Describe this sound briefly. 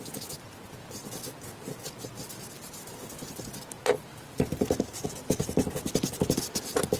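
Paintbrush and burlap dabbing and scrubbing a gesso and glaze medium mix onto paper album pages, giving a scratchy, rapid patter.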